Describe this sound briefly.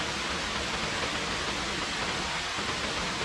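Rain falling steadily: an even hiss that stays the same throughout, with no separate drops, gusts or breaks.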